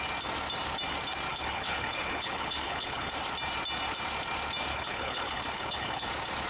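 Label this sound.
crossing bell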